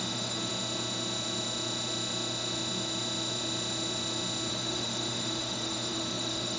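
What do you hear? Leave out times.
3C CR138RIMW CNC angle roll machine running, its drive making a steady whine as the three rolls feed and bend 1-inch steel round tube into an arch.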